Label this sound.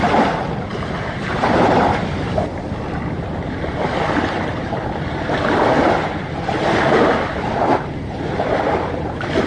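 waves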